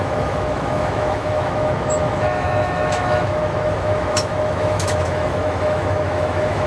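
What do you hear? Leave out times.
Cab running noise of a DB Class 103 electric locomotive at speed: a steady rumble with a constant whine.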